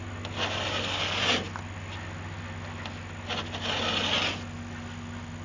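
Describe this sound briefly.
Utility knife scoring the paper face of a sheet of purple drywall.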